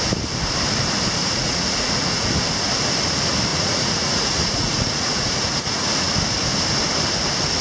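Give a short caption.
Waterfall plunging into a rocky pool: a steady, loud rush of falling water.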